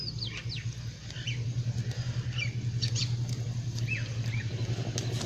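Small birds chirping: short, high calls that slide downward, scattered through the stretch over a steady low hum. A few faint clicks come from a small wood fire.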